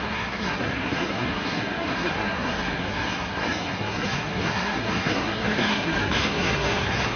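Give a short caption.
Freight train wagons rolling past close by, their wheels clacking continuously over rail joints, with a steady high-pitched squeal running underneath.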